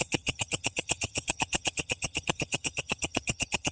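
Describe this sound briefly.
Belalang kecek (walang kerik), a large katydid, stridulating.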